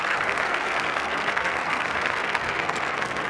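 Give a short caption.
Large arena crowd applauding.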